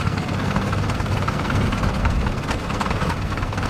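Vintage John Deere tractor engine running slowly at low throttle as the tractor creeps forward, a steady low engine sound with a faint rapid beat.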